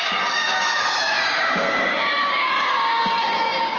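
A group of children shouting and cheering together, many high voices overlapping, with a low thud about every second and a half.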